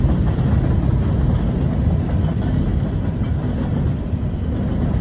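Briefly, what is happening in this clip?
Freight train of open-top hopper cars rolling steadily past, a continuous rumble with the wheels clicking over the rails.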